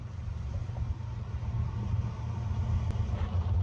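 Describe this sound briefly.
Diesel locomotives of an approaching freight train, led by GE ES44 units, rumbling low and growing steadily louder as they near.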